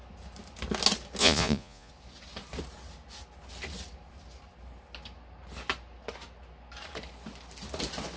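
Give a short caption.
Packing tape on a cardboard shipping box being slit and torn open.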